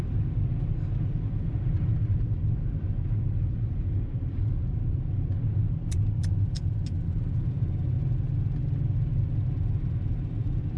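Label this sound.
car engine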